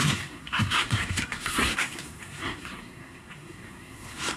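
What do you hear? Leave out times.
Welsh corgi panting in irregular bursts during rough play with a cat, mixed with scuffling of paws and bodies on the floor mat.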